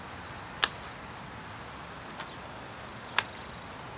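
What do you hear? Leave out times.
Sharp, irregular slaps of a flying disc being caught and thrown, four loud ones and a few fainter, over a steady outdoor hiss.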